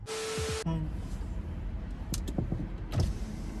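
Car interior with the engine running: a steady low rumble, with a few faint clicks. Near the start there is a short, loud hissing burst that carries one steady tone.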